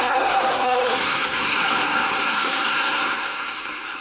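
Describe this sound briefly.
A church bell's ring dying away over the wash of sea waves.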